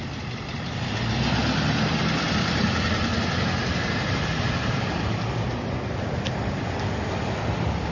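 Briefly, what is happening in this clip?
Road traffic passing steadily.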